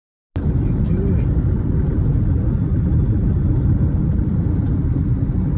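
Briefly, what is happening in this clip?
Road and engine noise heard inside a moving car's cabin.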